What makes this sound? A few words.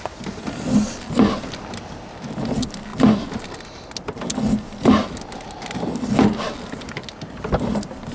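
knock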